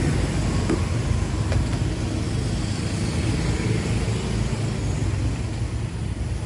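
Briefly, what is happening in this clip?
Motor vehicles running past on the road.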